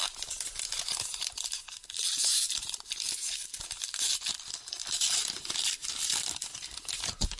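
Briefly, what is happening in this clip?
A baseball card pack wrapper being torn open and crinkled.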